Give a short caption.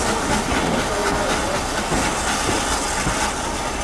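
Steam locomotive working a train, with loud steam hissing and short clicks and clatter from the wheels and rail joints. It fades steadily as the train draws away.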